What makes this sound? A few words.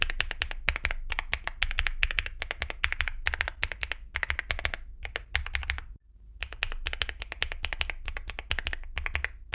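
mechanical keyboard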